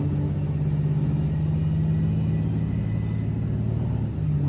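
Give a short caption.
Inside a Tosa Kuroshio Railway 9640-series diesel railcar under way: the diesel engine and running gear make a steady low drone, its pitch shifting several times as the engine load changes.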